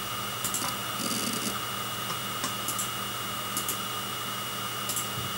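Samsung SpinPoint HD161HJ 160 GB 7200 rpm hard drive running at speed with a steady low hum and a thin whine, its heads seeking with scattered irregular clicks and short bursts of ticking chatter as it reads.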